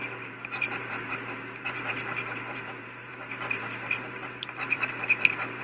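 A coin scraping the coating off a scratch-off lottery ticket, in faint short strokes that come in several runs with brief pauses between.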